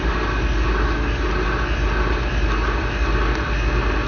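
Steady mechanical drone and hiss with a low hum underneath, and a few faint crinkles of plastic bagging film being handled near the end.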